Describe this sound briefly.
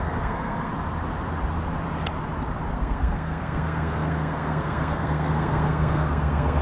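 Road traffic.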